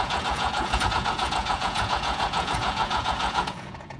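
BMW M10 four-cylinder engine being cranked by its starter motor without catching, an even, rhythmic churning that stops abruptly about three and a half seconds in. This is the first start attempt on the freshly rebuilt engine.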